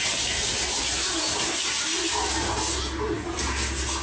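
Small brushes scrubbing sneakers, a steady run of quick back-and-forth scraping strokes.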